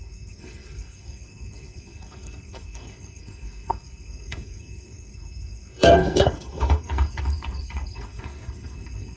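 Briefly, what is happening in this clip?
Crickets and other night insects chirring steadily in several high tones.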